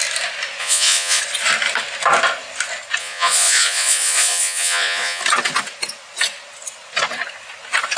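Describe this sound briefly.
Clicks, taps and rubbing of the JET air filtration unit's plastic control panel and its wiring being pushed back into the sheet-metal cabinet by hand: an irregular string of short sharp knocks and scrapes, with no steady rhythm.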